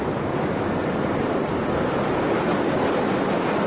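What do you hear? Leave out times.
Steady rush of wind and waves, with wind buffeting the microphone.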